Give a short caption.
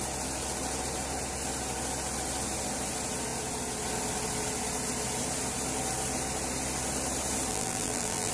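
Tractor-driven Hudabiah wheat thresher running steadily, its drum, belts and pulleys making a continuous mechanical noise with a strong hiss, over the steady sound of the tractor engine driving it.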